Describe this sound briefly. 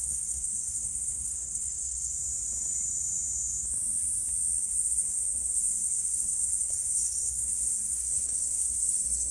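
Cicadas shrilling in a steady, high-pitched chorus that swells and eases a few times.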